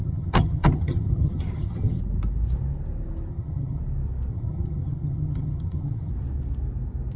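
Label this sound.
car wash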